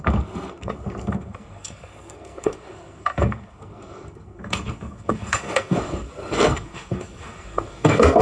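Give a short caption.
Irregular knocks, thuds and scrapes of hands-on work at close range.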